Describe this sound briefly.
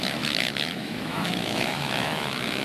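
Several racing quad bikes' engines running hard together, revving up and down so the overlapping engine notes keep rising and falling in pitch.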